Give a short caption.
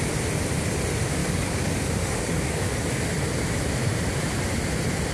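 Murrumbidgee River rushing over rock rapids.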